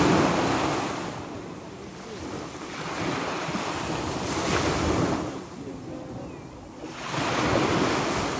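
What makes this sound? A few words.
ocean waves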